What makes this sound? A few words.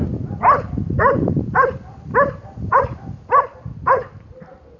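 dog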